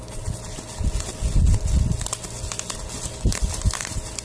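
Plastic bubble wrap crinkling and rustling as it is handled and pulled apart by hand, with irregular crackles and a few low bumps.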